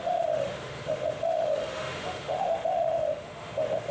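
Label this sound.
spotted dove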